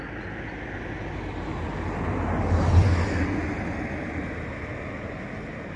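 A vehicle passing on the road, its sound building to a peak about three seconds in and then fading, over steady wind noise on the microphone.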